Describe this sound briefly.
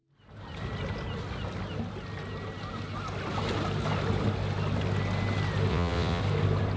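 A sailing yacht's engine running steadily as the boat motors through calm water.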